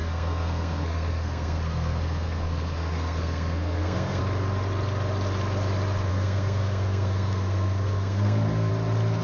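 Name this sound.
boat motor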